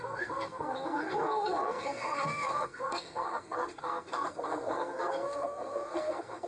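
Chickens clucking, with a quick run of short clucks about halfway through.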